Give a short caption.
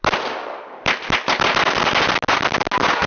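A home-made string of about 270 firecrackers, dusted with gunpowder, going off. A single pop comes first.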